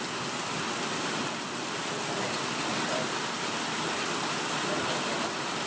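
Heavy rain pouring down, a steady even hiss of drops hitting the deck and wall.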